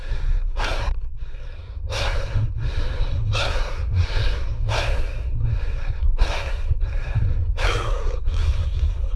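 A man panting hard and fast close to the microphone, about two breaths a second, out of breath like crazy, over a steady low rumble.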